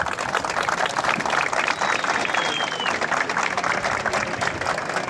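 Crowd of rally participants applauding, steady clapping from many hands. A brief thin high tone, falling slightly at its end, sounds above the clapping about one and a half seconds in.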